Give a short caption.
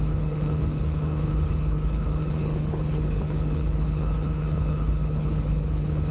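Bell 47G2 helicopter in flight, its 260 hp Lycoming six-cylinder piston engine and main rotor making a steady drone with a low rumble, heard from the open cockpit.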